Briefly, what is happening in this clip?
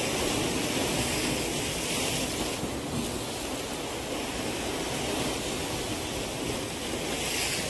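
Sea waves washing against a concrete breakwater, with wind buffeting the microphone as a steady rush.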